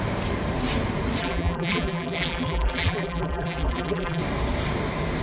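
A large Chinese painting brush swishing across paper in a run of short strokes, about two a second, as a broad banana leaf is painted in side-brush strokes. There is a steady low background hum underneath.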